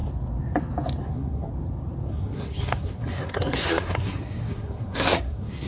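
Handling noises: clothing rustling and scuffing on pavement as a person shifts position, with scattered small clicks from a plastic pump-hose fitting being handled. A louder swish comes about four and a half seconds in.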